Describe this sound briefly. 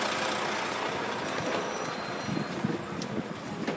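Livestock transport truck running at close range.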